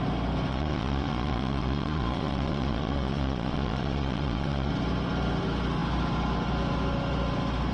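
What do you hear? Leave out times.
Kubota M6060 tractor's four-cylinder diesel engine running steadily, heard close up from the operator's seat.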